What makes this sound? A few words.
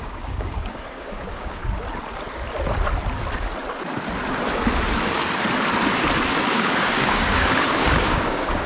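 creek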